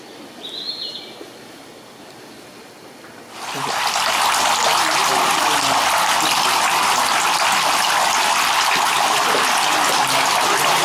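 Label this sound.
water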